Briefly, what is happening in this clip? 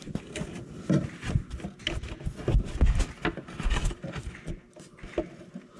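Scattered clicks and clacks of hand tools working a wire splice.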